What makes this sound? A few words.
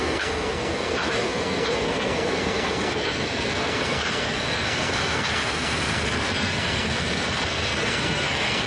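freight train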